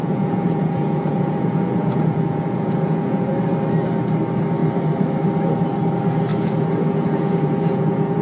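Airbus A320 cabin noise heard from a window seat over the wing while taxiing: the jet engines run steadily at low taxi power, a constant hum with a few steady whining tones.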